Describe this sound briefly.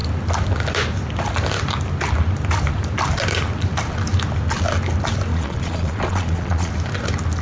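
A pit bull chewing half a raw chicken, crunching through the bones with irregular wet cracks and crunches.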